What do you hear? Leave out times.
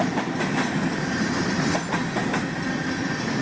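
Covered hopper cars of a Union Pacific grain train rolling past close by: a steady rumble of steel wheels on rail, with frequent clicks and clacks.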